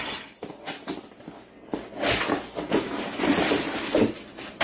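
Cardboard mystery box being opened and handled: a short, sharp rip at the very start, then a few seconds of rustling and scraping, and a single knock near the end.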